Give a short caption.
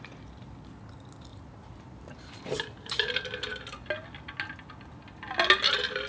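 Drinking from an insulated metal water bottle.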